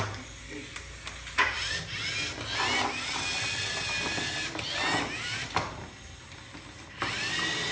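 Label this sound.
robot motor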